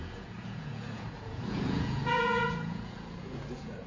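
A vehicle horn gives one short, steady toot a little over two seconds in, over the low rumble of passing road traffic.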